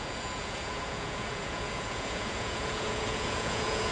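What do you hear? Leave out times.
DB Class 232 diesel locomotive pulling a freight train away under power.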